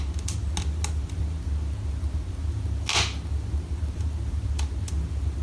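Wood fire crackling in a wood-burning stove: scattered sharp pops, with one much louder pop a little past halfway.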